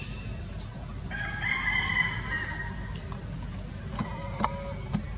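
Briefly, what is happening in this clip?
Rooster crowing.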